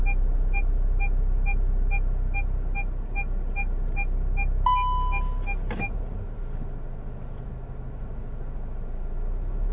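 SEAT Tarraco's parking sensor warning beeping in short pips about three times a second while the car reverses under park assist close to the kerb, with one longer steady tone about five seconds in; the beeping stops with a click about six seconds in. A low steady engine and cabin rumble runs underneath.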